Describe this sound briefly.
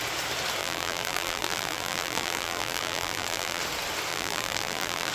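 Steady rain falling, with many small scattered drop impacts through an even hiss; no thunder.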